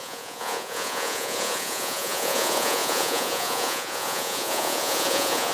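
WoodMaxx WM-8M PTO-driven 8-inch wood chipper chipping a 6–7 inch maple log: a dense grinding noise over the tractor engine. The log is near the machine's limit and slows its 200-pound flywheel a little under the load.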